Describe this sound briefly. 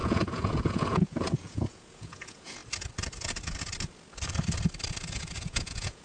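Knife whittling a small wooden clothespin: repeated rough scraping strokes of the blade shaving the wood, with short pauses between them.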